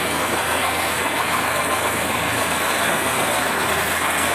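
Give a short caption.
Tractor-driven PTO chaff cutter running steadily as dry fodder is fed into it: a continuous loud mechanical whir and rush from the cutter blades and blower over the tractor's engine.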